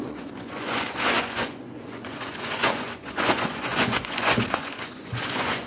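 A plastic courier mailer and the clear plastic bag inside it crinkle and rustle as hands handle and open the packet, in irregular crackles.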